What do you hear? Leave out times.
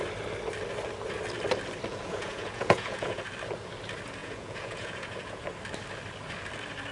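A G scale model electric railcar and wagon running on garden railway track, their wheels rumbling along the rails with sharp clicks.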